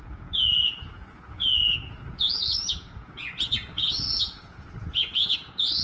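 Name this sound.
songbird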